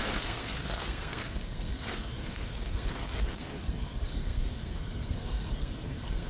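Dry leaf litter rustling as a person shifts forward on hands and knees over the forest floor: a longer rustle in the first second and a half, then a few short ones. A steady high-pitched insect drone runs underneath.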